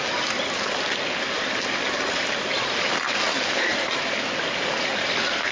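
Daurian redstart calling: a few short, sharp call notes about two and a half to three and a half seconds in and one more near the end, over a faint steady outdoor hiss.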